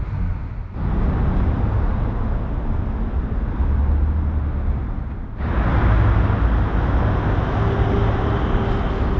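Street traffic noise: a steady rush of passing cars with a low rumble. It changes abruptly about half a second in and again near the middle.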